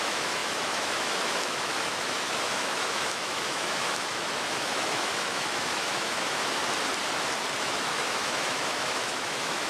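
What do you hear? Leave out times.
Heavy rain pouring onto wet pavement, a steady even hiss with no let-up.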